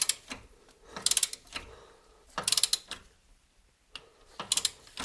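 Ratcheting torque wrench on a socket, clicking in four short bursts about a second and a half apart as it is swung back and forth to tighten a suspension nut to 40 foot-pounds.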